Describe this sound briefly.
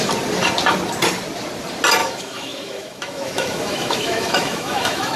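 Two metal kata-kat blades striking and scraping a large flat griddle as offal and butter are chopped, over the sizzle of frying fat.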